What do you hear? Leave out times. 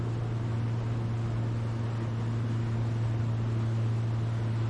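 A 50 hp outboard motor running at steady cruising speed, pushing a small aluminium boat along, with the rush of water and wind over the hull.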